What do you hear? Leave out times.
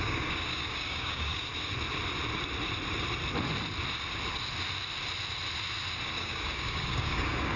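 Loud, steady freefall wind rushing over a skydiver's camera microphone. It is heavier and lower just after the exit from the aircraft door.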